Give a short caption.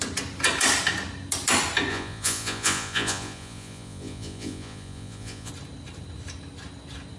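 Ratchet wrench clicking in short runs as the bolts holding the stock exhaust pipe on a small go-kart engine are worked loose.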